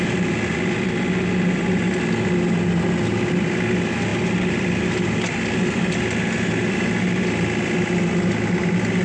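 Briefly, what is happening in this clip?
John Deere 3025E compact tractor's three-cylinder diesel engine running steadily while cutting hay, heard from the driver's seat, with a thin high whine over the engine drone.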